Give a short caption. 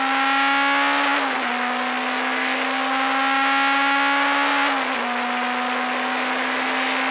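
Peugeot 205 race car's engine running hard under full throttle, heard from inside the cockpit.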